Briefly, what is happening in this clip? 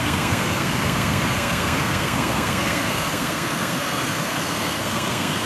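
Rushing mountain stream running high over rocks, a steady roar of water.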